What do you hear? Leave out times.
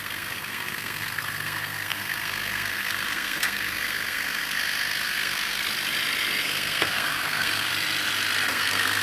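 Motor and gears of an H0-scale model tram running along the track make a steady whine whose pitch drifts slightly, with a low hum under it. It grows gradually louder, and a few faint clicks come from the wheels on the track.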